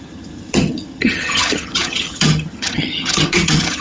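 Citrus juice running and dripping from a lever-press juicer into a plastic cup, over a faint hiss, with sharp knocks and clicks of hard parts: one about a second in, a louder one around two and a half seconds, and a quick cluster near the end.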